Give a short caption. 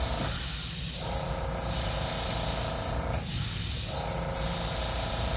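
Airbrush spraying paint in fine dagger strokes.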